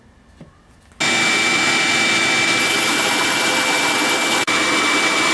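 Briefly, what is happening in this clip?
Drill press running a large hole saw through a pine block, with a shop vacuum on the dust hose running alongside.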